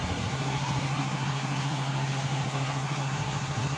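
An engine running steadily at idle: a low drone with a fast, even pulse.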